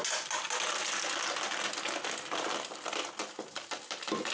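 Pot of boiled snails and hot water poured into a metal colander in the sink: water gushing and splashing, with the snail shells clattering against the metal. It starts suddenly and runs on loudly.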